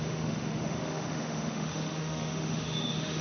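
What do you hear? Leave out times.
Military helicopter running close by.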